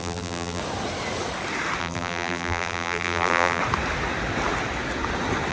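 Water rushing down a water slide and splashing out into the pool, a steady rush that grows a little stronger about two seconds in.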